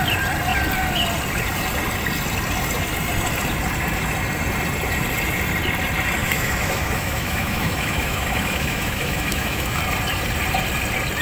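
Steady rushing of a small stream of running water, heard from above.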